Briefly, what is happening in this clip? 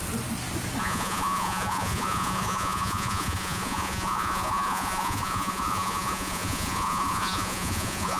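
Zebra dove (perkutut) cooing.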